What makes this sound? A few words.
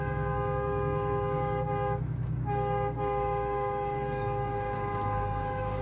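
vehicle horn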